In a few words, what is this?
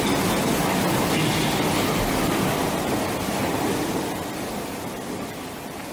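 room noise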